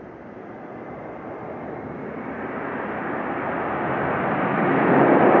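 Airbus A400M Atlas's four Europrop TP400-D6 turboprop engines at high power as the aircraft climbs out after a touch-and-go, a rushing drone that swells steadily louder as it approaches and is loudest near the end.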